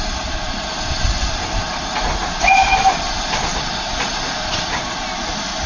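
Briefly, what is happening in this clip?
Steam locomotive standing in steam on a turntable as it is turned: a steady hiss of steam.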